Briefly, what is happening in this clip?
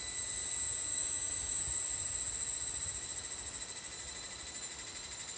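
Loud chorus of forest insects.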